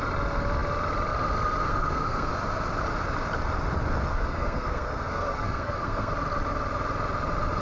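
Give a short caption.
Yamaha Lander 250 trail motorcycle's single-cylinder engine running under way at low speed, its note drifting slowly up and down with the throttle, under a steady rumble of wind on the helmet-mounted microphone.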